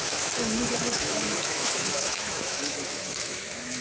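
Pakora batter frying in a large kadhai of hot oil: a steady sizzle and crackle of bubbling oil.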